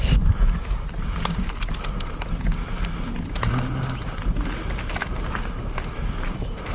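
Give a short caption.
Mountain bike ridden along a dirt singletrack: wind rumbling on the microphone, tyres rolling over dirt and leaf litter, and the bike knocking and rattling over bumps throughout.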